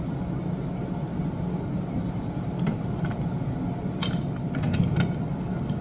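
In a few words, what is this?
machinery hum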